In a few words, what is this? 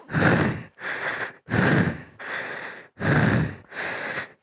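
breathing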